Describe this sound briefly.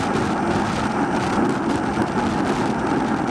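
Steady wind and road noise on the microphone of a handlebar-mounted bike camera while riding a bicycle, with a few faint ticks.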